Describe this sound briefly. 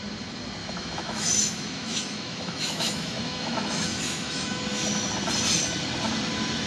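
DB class 101 electric locomotive hauling an Intercity train past at low speed: a steady electric whine over the rumble of the train.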